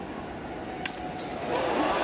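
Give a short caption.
Ballpark crowd noise.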